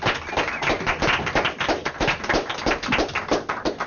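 A small group of people clapping their hands in applause, a dense, irregular patter of claps that stops near the end.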